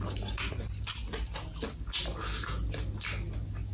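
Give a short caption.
Close-miked chewing and biting of crispy fried food.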